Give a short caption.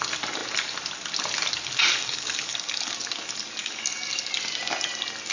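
Marinated fish pieces frying in hot oil in a karahi, a steady sizzle with scattered crackles, as a wire mesh skimmer lifts pieces out. A few sharper clinks from the skimmer in the pan.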